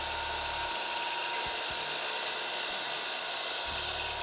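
DeWalt DWS779 sliding compound miter saw running at full speed, its blade spinning freely above the plywood. The motor gives a steady, even whine.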